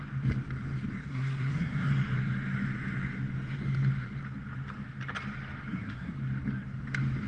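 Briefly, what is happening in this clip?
Ice hockey play on an indoor rink: skates scraping the ice and a few sharp stick-and-puck clacks over a steady low hum.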